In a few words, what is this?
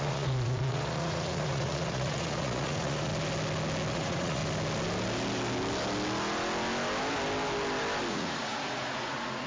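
race car engine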